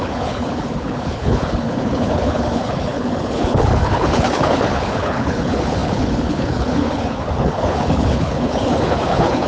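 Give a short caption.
Freight train of autorack cars rolling past, their steel wheels clacking repeatedly over the rails above a steady rumble.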